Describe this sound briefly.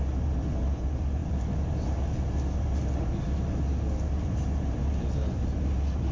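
Cabin noise of an ETR 460 Frecciabianca (ex-Pendolino) electric tilting train running at speed: a steady low rumble of wheels and track, with a few faint clicks.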